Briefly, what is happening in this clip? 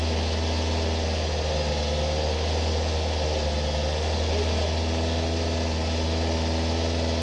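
Citroën C-Elysée WTCC race car's 1.6-litre turbocharged four-cylinder engine idling steadily, heard from inside the cabin.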